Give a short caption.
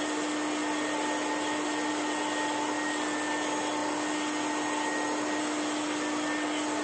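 Kirby G7 Ultimate vacuum cleaner running steadily on its hose with a floorhead attachment, a constant motor hum and whine over the rush of air, while the head is worked back and forth over a small carpet mat.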